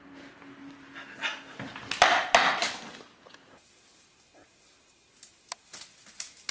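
A cat with a plastic cup stuck over its head bumping and scrambling on a wooden tabletop, a flurry of knocks and scrapes about one and a half to two and a half seconds in. Then a few sharp cracks of twigs snapping as a moose thrashes its antlers in brush.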